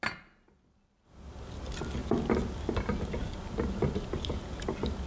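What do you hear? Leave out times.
Wire balloon whisk stirring a runny egg, sugar and milk mixture in a glass bowl set over a pot of hot water, its tines clicking and scraping against the glass with a light slosh of liquid. The batter is being warmed this way to about 53 °C before whipping.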